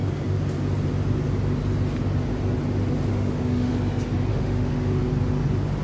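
Steady electric hum of a stationary SRT Red Line electric multiple unit, a Hitachi-built train, with its on-board equipment running while it waits at the platform. The hum is made of several low, even tones.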